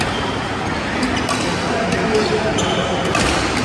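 Badminton rackets striking a shuttlecock: several sharp clicks from play on the courts, with one louder, nearer hit about three seconds in. The hall's background hum and voices run underneath.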